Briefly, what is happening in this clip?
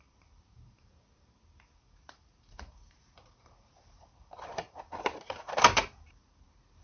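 Hard plastic makeup packaging being handled and opened by hand.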